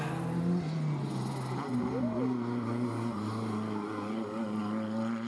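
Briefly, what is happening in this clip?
Renault R5 Turbo's turbocharged four-cylinder engine revving hard and easing off again and again as the car is driven through a cone slalom, with tyre squeal.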